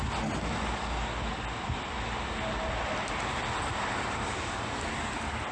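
Steady outdoor vehicle rumble with a broad background noise, and a brief louder bump just after the start.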